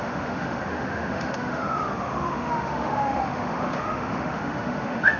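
An emergency-vehicle siren wails slowly up and down over a steady low rumble of city noise. The sound cuts off suddenly near the end.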